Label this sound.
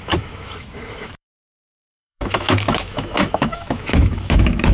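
hammer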